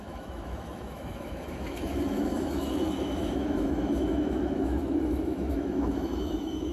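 Transtech Artic low-floor tram passing close by on a curve, its rolling and motor sound growing louder about one and a half seconds in and staying loud as it goes past. A faint high wheel squeal comes in briefly about two and a half seconds in.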